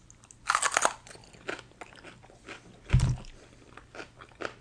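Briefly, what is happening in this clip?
Close-miked eating of fried chicken: crunchy bites through the crispy breading and steady chewing.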